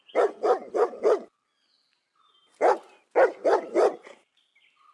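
Dog barking in two quick runs: about four sharp barks about half a second in, then after a short pause another run of about four.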